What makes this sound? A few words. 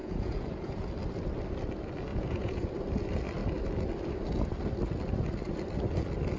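skateboard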